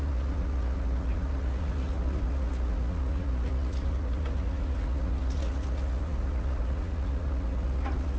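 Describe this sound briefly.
JCB telehandler's diesel engine idling steadily, a loud low drone, with a few faint knocks from wooden crates being handled.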